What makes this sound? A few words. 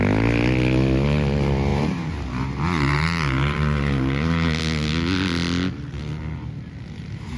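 dirt bike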